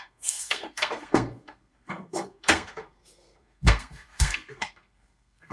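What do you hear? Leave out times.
Irregular small clicks and knocks of bench handling: a soldering iron wiped on a wet sponge and set back in its metal stand while a freshly soldered wire terminal is handled.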